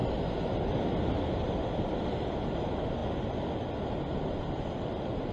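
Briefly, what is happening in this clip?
Steady wind rumbling on the microphone over the wash of ocean swell breaking on the rocks below, rising and falling gently.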